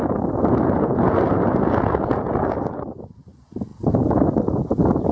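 Wind buffeting the camera microphone: a loud, rough rumble that dies away for about a second a little past the halfway point, then gusts back in.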